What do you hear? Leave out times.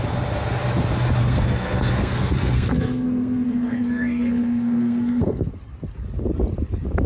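Wind rushing on the microphone over boat motor and water noise on a lake.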